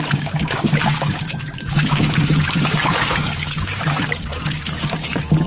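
Water splashing and trickling in a plastic bucket as pangasius catfish are scooped up and thrash in a landing net, the splashing swelling and easing by turns over a low steady hum.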